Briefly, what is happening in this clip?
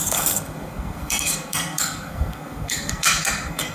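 Wire balloon whisk stirring melted dark chocolate into a creamed butter, sugar and egg batter in a stainless steel bowl.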